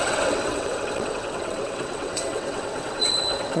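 Small motorcycle engine running steadily at low speed as it rolls slowly along a dirt track.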